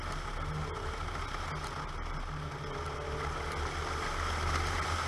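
Car driving on a circuit, heard from a microphone outside the car: engine and road noise under heavy wind buffeting, with a faint engine note that rises and falls.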